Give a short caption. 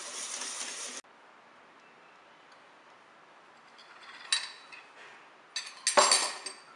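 Wire balloon whisk beating a thin custard base in a stainless steel bowl.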